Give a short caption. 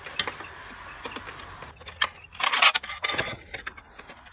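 Pliers and a choke cable's metal end clicking and scraping against a plastic steering-column shroud as its retaining tangs are squeezed and the cable is worked free.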